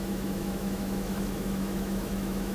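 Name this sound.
machine hum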